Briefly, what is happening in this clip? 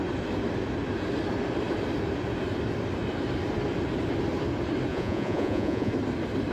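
Freight train cars rolling past at speed: a steady rumble and clatter of steel wheels on rail from a string of ballast hopper cars.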